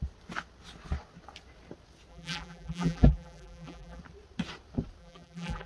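Hands gathering flour and liquid into pastry dough: faint, irregular soft knocks and rustling as the mix is pressed together, with one louder thump a little past the middle.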